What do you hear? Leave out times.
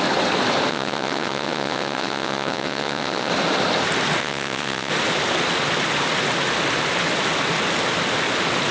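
Shallow mountain stream running over rocks: a steady rush of water.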